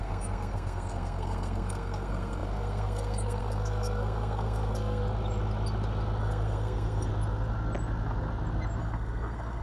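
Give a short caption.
Diesel engine of a small crawler bulldozer running steadily under load as it pushes soil.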